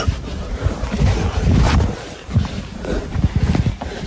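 Rustling and rubbing of a carpet being pulled over the body, with bumps and scraping of fabric and an arm against the phone's microphone; the loudest rustle comes about two seconds in.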